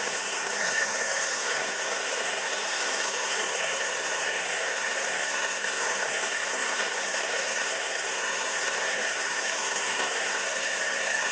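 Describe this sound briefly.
Single-phase electric motor of a walk-behind furrowing cultivator running steadily under load as it cuts a furrow through the soil.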